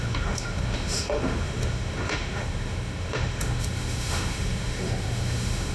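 Metal utensils clicking against a cast-iron skillet and bowls: a few sharp clicks, the strongest about a second apart, over a steady low hum.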